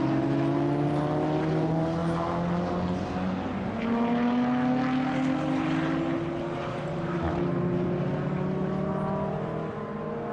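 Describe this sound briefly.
Sports cars accelerating hard out of a corner one after another, among them a Lamborghini Aventador. Several engine notes overlap, each climbing in pitch and dropping back at an upshift, in three waves as groups of cars pass.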